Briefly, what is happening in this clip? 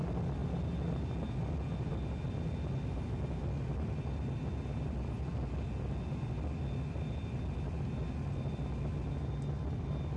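Cabin noise of an ATR 72-500 turboprop airliner in flight: the steady drone of its Pratt & Whitney PW127 engines and propellers, a strong low hum with a faint high whine above it.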